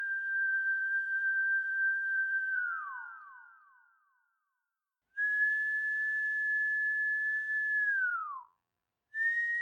Sound effects > Human sounds and actions
Sustained whistling. The first one resonates as if there were a wide-open space all around. * No background noise. * No reverb nor echo. * Clean sound, close range. Recorded with Iphone or Thomann micro t.bone SC 420.